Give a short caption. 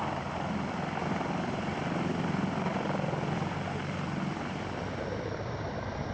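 CH-53E Super Stallion heavy-lift helicopter hovering close by: steady three-turbine and rotor noise throughout. The tone shifts abruptly several times where the footage cuts between shots.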